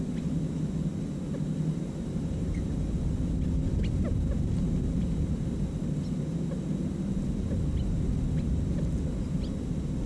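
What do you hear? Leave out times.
A steady low outdoor rumble with faint, short bird chirps here and there.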